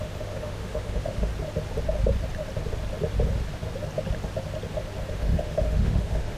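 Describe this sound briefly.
Underwater sound of a fish pond picked up by a submerged camera: a steady muffled low rumble and hum with faint gurgling.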